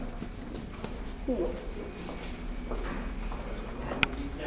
Appleton, WI, USA - Tunnel between Memorial Hall and Wriston
Walking in the underground tunnel between Memorial Hall and Wriston. There are a couple of different rooms, which hopefully you can hear on the recording–the buzz as we approach a machine at 0:10 and 0:46 which intensifies until 0:59, a door closes behind us at 0:15. Note how echoey it is at 0:29, but out footsteps around 1:07 sound very deadened.